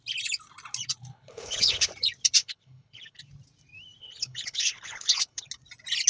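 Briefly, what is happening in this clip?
A flock of budgerigars chirping and chattering in short, high, irregular bursts.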